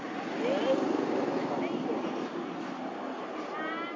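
Outdoor ambience: a steady wash of background noise, with short high chirping calls scattered through it and a brief pitched squealing call just before the end.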